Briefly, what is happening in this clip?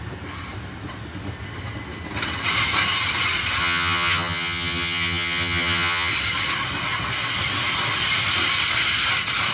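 Southern Class 377 Electrostar electric multiple unit passing, its running rumble mixed with wheels clicking over rail joints.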